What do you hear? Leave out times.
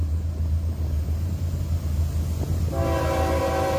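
Diesel freight train with BNSF locomotives leading, approaching and passing beneath: a steady low engine rumble.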